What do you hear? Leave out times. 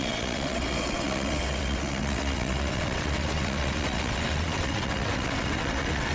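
Alstom Citadis tram pulling away.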